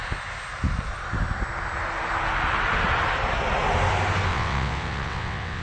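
Mini Skyhunter R/C airplane's electric motor and propeller running in flight, growing louder over a couple of seconds and then easing off. Low wind thumps on the microphone about half a second in.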